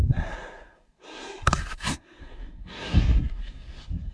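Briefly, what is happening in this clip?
A climber's hard breathing and gasps in repeated puffs during the ascent, over a low rumble.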